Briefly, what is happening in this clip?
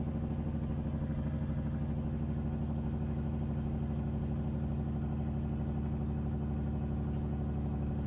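Caterpillar C-15 diesel engine of a Kenworth T800 heard from inside the cab, pulling steadily under load.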